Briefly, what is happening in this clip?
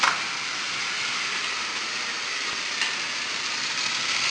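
Lego trains running on plastic track: a steady rattling whir of wheels and motors, with a few sharp clicks.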